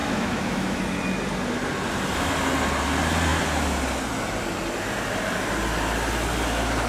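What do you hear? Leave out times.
A column of ambulance vans driving slowly past one after another, their engines and tyres swelling and fading as each goes by.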